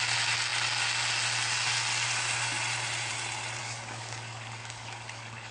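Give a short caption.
Water poured from a plastic pitcher into a hot pot of sautéed rice and chicken.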